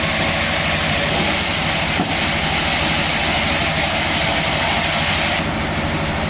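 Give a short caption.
Steady, loud drone of running sawmill machinery, with a few short knocks as wooden slabs are handled.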